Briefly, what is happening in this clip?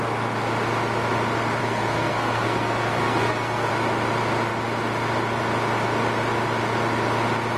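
Circular sawmill running with no log in the cut: the power unit and spinning blade give a steady, even drone with a strong low hum that does not change.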